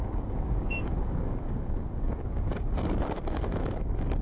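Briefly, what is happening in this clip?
Steady wind buffeting on the microphone over a motorcycle's engine and tyres, riding along at road speed.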